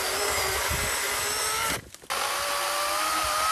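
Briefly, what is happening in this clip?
40V battery-powered chainsaws, a Wild Badger Power and a Greenworks, cutting through pine logs: a steady electric motor whine with chain and wood noise, its pitch wavering up and down as the chain bites. The sound cuts off abruptly and restarts several times.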